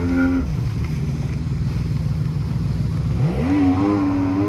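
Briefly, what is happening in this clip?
Small motorboat's engine running at speed, its pitch dipping and climbing again several times as the revs change, over a low rush of water and wind.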